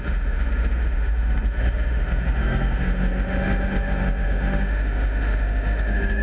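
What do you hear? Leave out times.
Caterham Seven race car engine running hard at racing speed, recorded from the car's own open cockpit, its pitch stepping up and down several times as the driver brakes and shifts gears through the corners.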